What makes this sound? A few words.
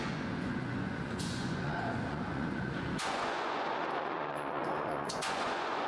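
pistol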